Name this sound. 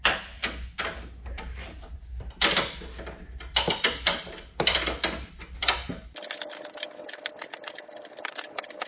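ratchet wrench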